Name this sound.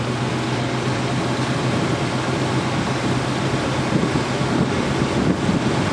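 vehicle engine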